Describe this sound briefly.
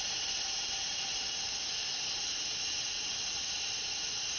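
Compressed air hissing steadily out of the open drain of an inline moisture filter bowl, blowing the water it has trapped out into a tin can.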